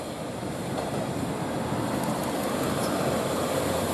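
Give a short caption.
JR Shikoku 1000 series three-car diesel railcar approaching and passing close by, with its diesel engines running and its wheels running on the rails.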